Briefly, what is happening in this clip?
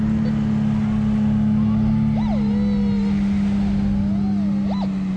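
Metal detector sounding short target tones that rise and fall in pitch several times over a steady low hum, as the coil passes over a buried coin.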